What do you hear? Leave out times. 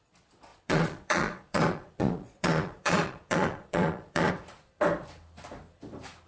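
Hand hammer driving nails into wooden wall framing.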